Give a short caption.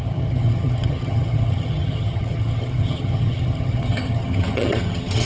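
Steady low hum, with a few sharp metal clinks from handling the rear brake caliper.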